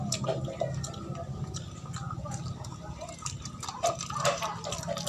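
Close-up eating sounds: wet mouth clicks and smacks while chewing, with the soft handling of a banana being peeled, over a steady low drone.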